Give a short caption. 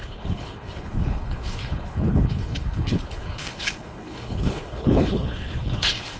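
Wind rumbling on the microphone, with scattered knocks, creaks and a few short squeaks from an old hot rod coupe being rolled and steered by hand.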